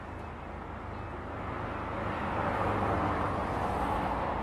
博愛里, Chenggong Township - the bus stop
The weather is very hot, Next to the bus stop, Traffic Sound, Small village
Zoom H2n MS +XY